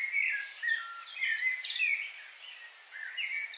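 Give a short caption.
Wild birds chirping and singing in repeated short bouts.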